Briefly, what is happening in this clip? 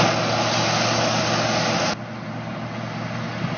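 New Holland 3550 AL combine harvester, with its six-cylinder Iveco/Fiat diesel, running steadily under load while threshing barley.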